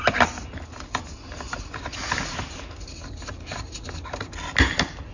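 Plastic clicks and light rattling as an extension handle is pushed onto and twisted into the nozzle of a Bissell Steam Shot handheld steam cleaner, with a sharp louder click near the end as it seats.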